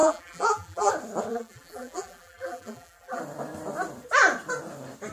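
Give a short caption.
Very young Irish Wolfhound puppies whimpering in a run of short cries.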